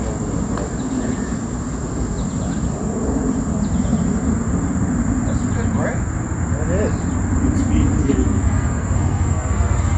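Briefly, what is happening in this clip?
Steady, high-pitched insect chirring, like crickets, under a low outdoor rumble.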